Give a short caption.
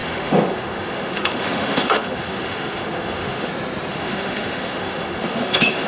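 Suzumo SVR-NNY maki sushi robot running through a cycle that forms and delivers a sheet of rice onto its board. Its running noise is steady.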